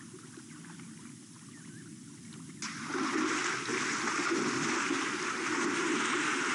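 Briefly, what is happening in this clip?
African elephant wading through a shallow waterhole.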